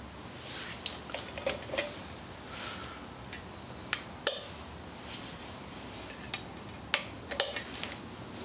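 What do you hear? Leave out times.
Scattered sharp metallic clinks and knocks of hand work on a bare Ford 2.3L overhead-cam cylinder head: a wrench on the camshaft pulley, an oil can and the parts on the head being handled.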